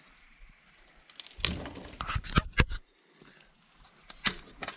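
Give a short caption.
Dry sticks and brush crunching and snapping while firewood is gathered.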